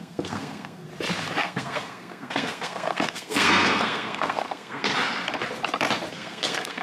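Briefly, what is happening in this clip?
Indistinct voices with scattered thumps, knocks and footsteps on hard floors and concrete stairs.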